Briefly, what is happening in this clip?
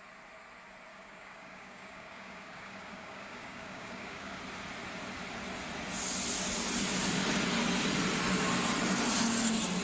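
Locomotive running light through a station.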